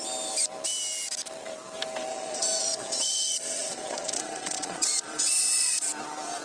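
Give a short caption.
Cordless drill driving screws down through a deck top rail into the beam below.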